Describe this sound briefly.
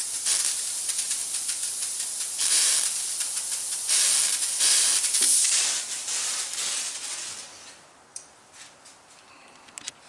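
Steam hissing from a hose and needle into the neck joint of a 1966 Guild Starfire, heating the glue to loosen the neck for a reset.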